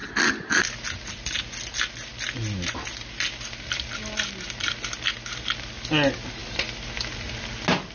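A pepper mill grinding in short rhythmic crunches, about three a second, that stop about half a second in. Then a soft crackling hiss with light ticks from shrimp starting to fry in butter in a pan.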